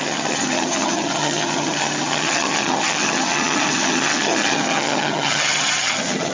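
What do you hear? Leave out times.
Chevy small-block V8 of a mud truck held at high revs, running steadily with small wavers in pitch as its tractor tires spin through deep mud.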